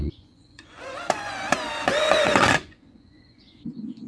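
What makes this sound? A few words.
hammer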